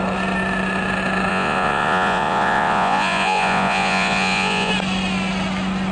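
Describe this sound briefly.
Small two-stroke nitro engine of a Losi 8ight 2.0 radio-controlled racing buggy, revving up and down as the buggy is driven.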